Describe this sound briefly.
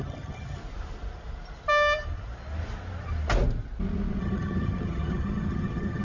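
Knocks and thumps around the cab of a diesel truck.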